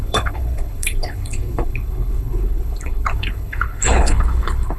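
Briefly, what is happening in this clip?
Close-miked chewing of soft mango and dragon fruit jelly: many short wet mouth clicks.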